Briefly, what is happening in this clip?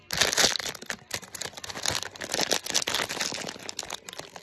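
Crinkly foil pouch being cut open with scissors and pulled apart, a dense irregular crackling and rustling.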